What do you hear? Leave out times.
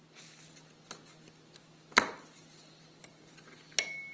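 Scattered small metallic clicks and clinks of a screwdriver working screws through a thin metal mounting plate into a wooden base.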